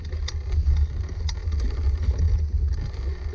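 Wind rumbling over the microphone of a bicycle-mounted GoPro as the bike is ridden across bumpy grass, with scattered clicks and rattles from the bicycle.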